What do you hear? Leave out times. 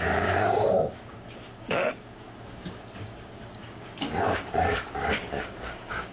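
Dog growling in short rough bursts during rough play, over a steady patter of scuffling and clicking from paws and bodies on the floor.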